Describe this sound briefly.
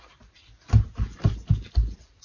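Hands and a cloth wiping and patting a wet, coffee-stained paper page on a cutting mat.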